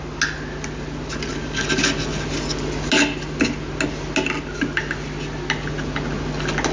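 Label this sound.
metal clinks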